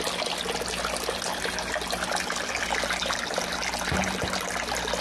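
Cleaning solution pumped in reverse through a plate chiller pours from a hose into a tray of water, splashing and trickling steadily over a low hum.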